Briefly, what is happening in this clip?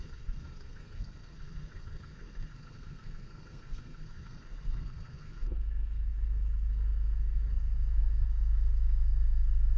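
Safari vehicle's engine running at low speed.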